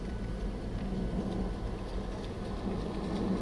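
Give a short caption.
A car stuck in deep snow, its engine running under throttle as the front wheel spins and churns the snow.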